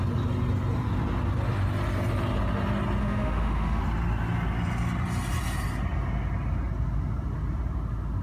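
Road traffic: motor vehicles driving past on the street close by, a steady engine rumble, with a short hiss about five seconds in.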